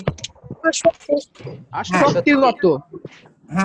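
A person's voice speaking in short broken phrases, with a few sharp clicks in the first half-second.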